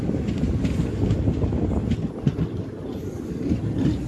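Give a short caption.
Passenger train running along the track: a steady rumble with irregular knocks and clatter from the wheels and coach.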